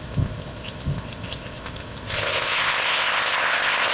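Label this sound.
frying fish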